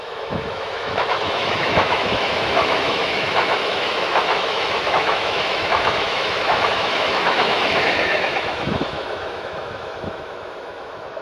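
Pesa Dart ED161 electric multiple unit passing: a rush of wheel and rail noise that builds, stays loud for several seconds with repeated clicks from the wheels over rail joints as the cars go by, then fades away.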